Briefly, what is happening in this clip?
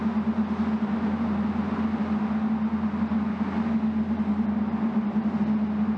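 Heavy demolition machinery running steadily: a constant low hum with an even hiss over it, and no crashes or impacts.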